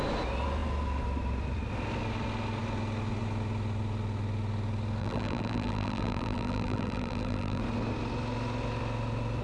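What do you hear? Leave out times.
Yamaha XT1200ZE Super Ténéré's 1199 cc parallel-twin engine running while the bike is ridden, with wind and road noise.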